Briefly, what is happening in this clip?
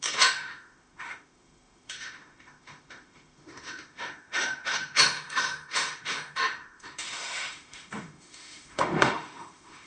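Small metal hardware clinking and rattling as stem casters, nuts and washers are handled and fitted into the legs of a steel grinder stand. It comes as clusters of quick light clicks and taps, some ringing briefly.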